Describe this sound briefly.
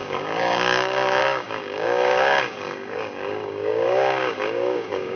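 Rock bouncer race buggy's engine revving hard, its pitch rising and falling again and again as the throttle is worked on and off.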